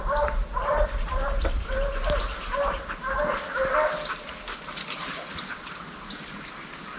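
A pack of deer hounds in full cry on a running trail, heard faintly at a distance: a run of short, pitched bays about two a second that fade out about three and a half seconds in.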